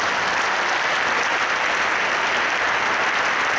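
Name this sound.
applause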